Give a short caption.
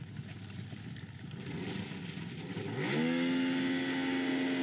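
Jet boat's outboard motor throttling up.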